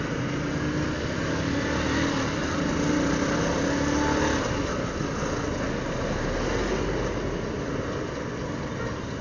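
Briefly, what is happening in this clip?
Yamaha R15 single-cylinder motorcycle engine running at low speed while lane-splitting through stop-and-go traffic, with the hum of surrounding cars and scooters.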